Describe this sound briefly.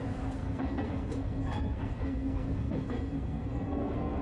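Electric train running along the track, heard from inside the cab: a steady low rumble with a steady hum and irregular clicks of the wheels over rail joints.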